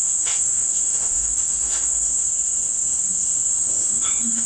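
A steady high-pitched trill holds throughout, with a few faint scrapes of a hand rubbing oil into maida flour in a bowl.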